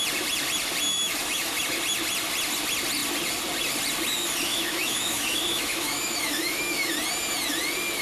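3D printer running a print: the stepper motors whine in shifting pitches, with a steady hum underneath. Later the whine rises and falls in a run of repeated arcs, about one and a half a second, and the whole sound cuts off just before the end.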